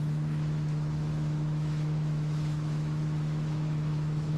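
Yamaha WaveRunner jet ski's engine running steadily under way, a constant drone with rushing water and wind noise over it.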